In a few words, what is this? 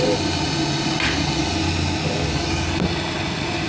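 kettle switch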